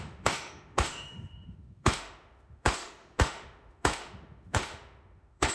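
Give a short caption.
Kel-Tec CP33 .22 LR pistol firing 40-grain CCI Mini-Mag rounds.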